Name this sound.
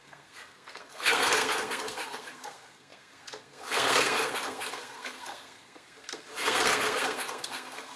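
lawn mower engine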